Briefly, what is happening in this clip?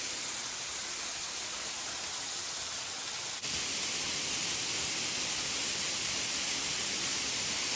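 Küp Waterfall's many thin cascades falling down a mossy cliff into a river pool, a steady rushing of splashing water.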